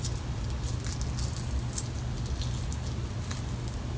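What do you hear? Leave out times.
Hardboiled eggshell being peeled by hand: faint scattered ticks and crackles as bits of shell break off.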